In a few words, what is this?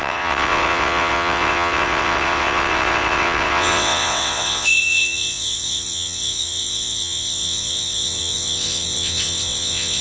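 electric motor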